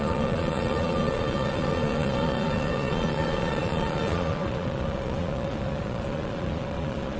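Steady machinery hum with a continuous hiss and several steady tones. The high hiss thins out a little past halfway.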